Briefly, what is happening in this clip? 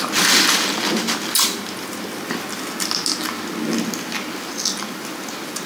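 Close-miked chewing and biting on grilled chicken eaten by hand, with scattered sharp clicks and crunches of the crispy skin and small mouth smacks.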